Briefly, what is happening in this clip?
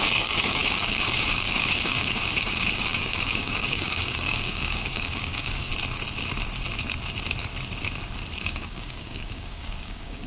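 Hand fidget spinner whirring on its bearing as it coasts down, the faint whir fading steadily as it slows.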